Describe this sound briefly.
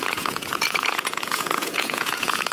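Ice skate blades scraping over natural ice: a continuous crackling scrape with many small clicks.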